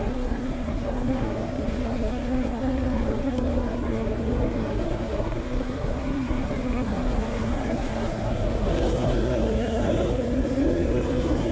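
Motorcycle engine running at cruising speed under a heavy low rumble of wind on the microphone. About two-thirds of the way through the engine note sinks as the rider rolls off, then steps back up and climbs again as he gets back on the throttle.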